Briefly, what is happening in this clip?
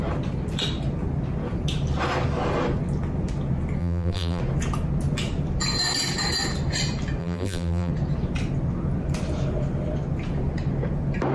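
Eating at a table with bare hands from ceramic plates: fingers scraping and tapping the plates, with scattered clinks of dishes.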